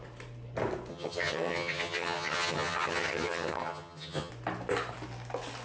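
Clear plastic blister packaging crinkling and crackling as small toy figures are worked out of it, followed by a few sharp plastic clicks.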